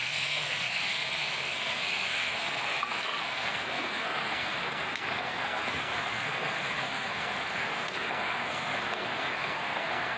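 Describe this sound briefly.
Tomatoes and onions sizzling in hot oil in a kadhai, a steady hiss that starts as they are tipped into the pan, with a few sharp clinks of a steel ladle against the pan.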